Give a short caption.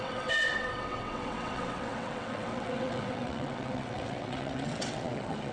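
Vintage electric tram running along the track toward the listener.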